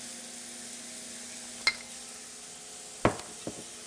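Onions, garlic and oyster mushrooms sizzling in a hot oiled skillet as more olive oil goes in. There is a light clink about two seconds in and two knocks a little after three seconds.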